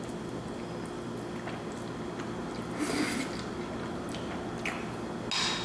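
Close-up eating sounds of a mouthful of cheesy chicken spaghetti casserole being chewed, with a short wet mouth noise about two and a half seconds in. Near the end a sharp clink as a fork is set down in the glass baking dish.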